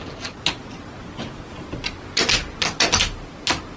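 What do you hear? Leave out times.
A Shiba Inu's claws and paws clicking and tapping against a window pane and its wooden sill as it rears up and paws at the glass. The taps come in irregular clusters.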